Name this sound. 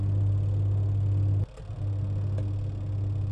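washing machine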